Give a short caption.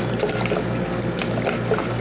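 Fingers squishing and working a wet miso and egg-yolk paste in a stainless steel pot: faint, irregular wet clicks and smacks.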